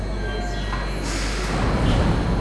Avenue Gabriel Péri, Saint-Ouen, France - Station de Metro, Garibaldi
Garibaldi metro station (internal microphones on Tascam DR-40)
25 January, 09:45